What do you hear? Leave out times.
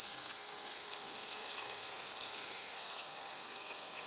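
Steady chorus of crickets and other singing insects, a continuous high-pitched trilling in two overlapping pitches.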